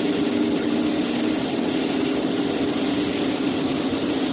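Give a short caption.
Multi-block wire drawing machine running steadily as it draws welding wire: a continuous mechanical hum with a thin, steady high whine above it.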